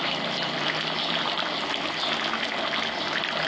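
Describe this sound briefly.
A watery potato and bamboo-shoot curry simmering in a wok: a dense, steady crackle of small bubbles popping and sizzling, with a low steady hum underneath.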